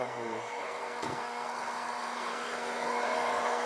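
Hot-air oil-free snack roaster (popcorn-maker type) running, its fan blowing steadily with a constant motor hum while it roasts a batch of peanuts. A single sharp click about a second in.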